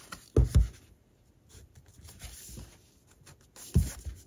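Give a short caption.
Thin card slip being slid off a fabric-covered cardboard box: faint papery scraping and rubbing.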